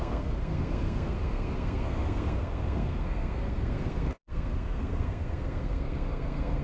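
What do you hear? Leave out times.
Adventure motorcycle riding along an open road: steady engine and road noise with heavy wind rush.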